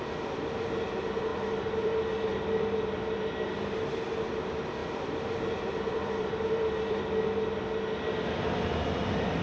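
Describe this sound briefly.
Jet airliner engines running as a plane passes.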